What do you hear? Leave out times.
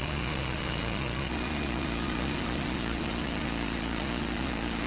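EZ Boardwalk 40 portable band sawmill: its gas engine idles.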